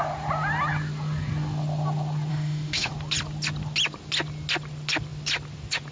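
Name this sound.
dog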